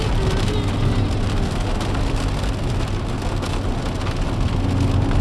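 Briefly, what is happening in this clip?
Dodge Challenger R/T's 5.7-litre V8 heard from inside the cabin while driving, a steady low engine note whose pitch rises and falls a little, over the hiss of rain and tyres on a wet road.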